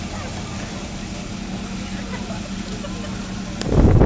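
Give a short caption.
Steady low hum of an idling vehicle engine.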